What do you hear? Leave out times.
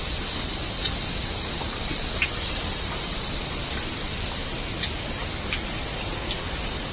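Steady chorus of forest insects, a continuous high-pitched shrill drone that does not let up, with a few faint soft clicks scattered through it.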